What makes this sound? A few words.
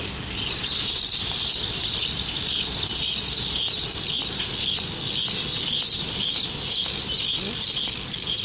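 puppy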